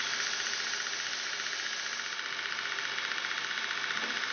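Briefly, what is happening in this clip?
Angle grinder with a cutoff disc running and cutting a steel bar, a dense hiss over the motor hum.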